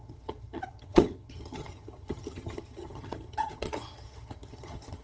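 Cardboard retail box being handled and turned over: a scatter of light knocks, taps and scrapes on the cardboard, with one sharp knock about a second in.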